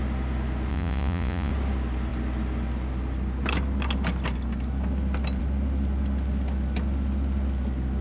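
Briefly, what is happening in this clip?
Mini excavator's diesel engine running steadily under hydraulic load while backfilling soil. Scattered clanks and knocks from the bucket and stones come in clusters several times.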